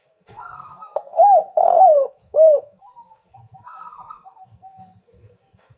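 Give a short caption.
Spotted dove (tekukur) cooing: two phrases of three low coos each.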